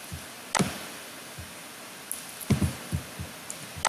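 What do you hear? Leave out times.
Computer mouse clicking.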